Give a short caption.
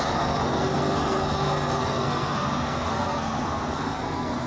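A vehicle engine runs nearby over a steady rumble of background noise.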